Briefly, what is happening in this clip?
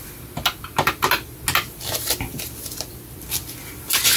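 Soft rustling and crinkling of Canadian polymer banknotes and a clear plastic binder envelope being handled.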